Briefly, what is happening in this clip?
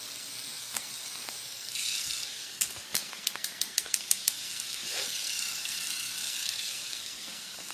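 K'nex roller coaster running: a steady motor hum and hiss throughout.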